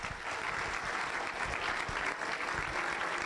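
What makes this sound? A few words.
audience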